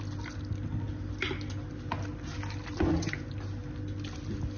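Pieces of seasoned meat cutlet being set into an oiled stainless-steel pot, with a few sharp knocks against the metal, the loudest about three seconds in, over a steady low hum.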